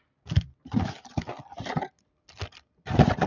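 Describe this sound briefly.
Cardboard trading-card box being torn open by hand and its packs pulled out: a run of short rustling, scraping bursts of cardboard with brief gaps between them.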